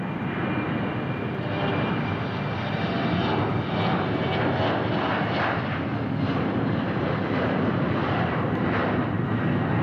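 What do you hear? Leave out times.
Embraer 190's twin General Electric CF34-10E turbofans at takeoff power during the takeoff roll: a steady jet noise with a high whine.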